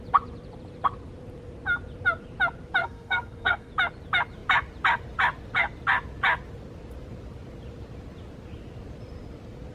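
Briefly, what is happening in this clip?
Turkey yelping.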